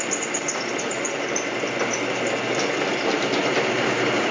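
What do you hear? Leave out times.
Drill press running, its bit slowly boring out a stripped head-stud hole in a two-stroke ATV cylinder.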